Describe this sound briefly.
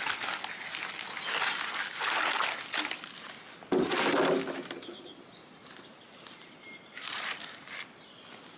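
Pear-wood logs being pulled from a pile and loaded into a wheelbarrow: repeated wooden knocks and scrapes.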